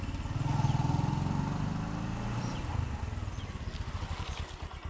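Motor vehicle engine running with a low, rapid pulsing, slowly fading and slowing near the end.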